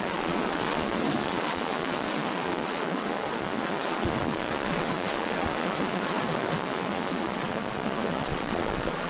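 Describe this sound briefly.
River water rushing over a shallow, rocky whitewater rapid: a steady rushing hiss heard close to the water from a kayak.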